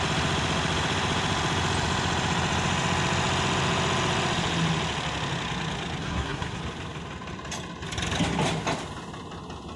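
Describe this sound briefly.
Sonalika DI 750 diesel tractor engine running steadily under load while its hydraulics tip a loaded trailer.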